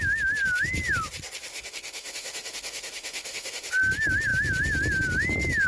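A fancier's whistle calling Birmingham Roller pigeons in to the loft: two whistled calls, each a quick warbling trill that rises and then glides down at its end. A fast, even rattle runs underneath.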